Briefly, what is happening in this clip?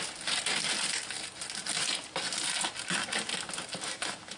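A small hand blade slicing and scraping through packing tape and cardboard on a shipping box, in many short irregular scratchy strokes, with the tape and cardboard crinkling. The blade is not very sharp and drags through the tape.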